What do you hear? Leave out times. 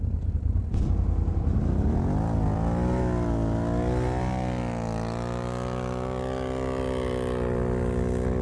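ATV engine revving up and down as the quad is ridden through snow.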